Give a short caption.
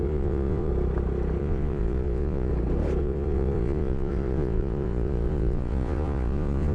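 Honda Pop 110i's small single-cylinder four-stroke engine running steadily under way on a dirt road, heard from the rider's position.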